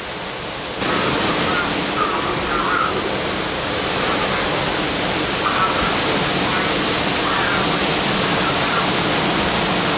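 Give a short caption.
Hurricane wind and driving rain rushing steadily over the microphone.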